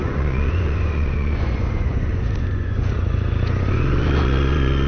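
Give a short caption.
Triumph Bonneville's parallel-twin engine under way.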